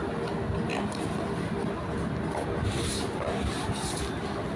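Fingers scratching and picking at the packing tape on a small cardboard box: a few faint, scattered clicks and scrapes as the taped parcel is handled and worked at.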